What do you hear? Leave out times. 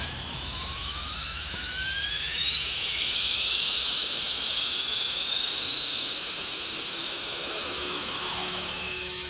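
E-flite Blade 400 electric RC helicopter spooling up from rest.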